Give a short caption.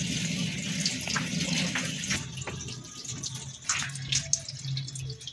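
Water running and dripping from a washing machine's broken hose, over a steady low hum.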